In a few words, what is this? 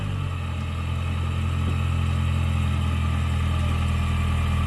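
car engine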